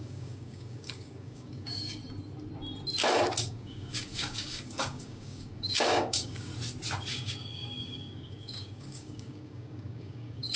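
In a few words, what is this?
camera shutter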